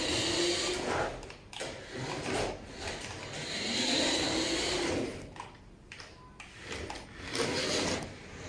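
Small electric drive motor of a toy RC truck whirring as it drives across a hard tabletop, in several bursts of a second or more as it starts and stops.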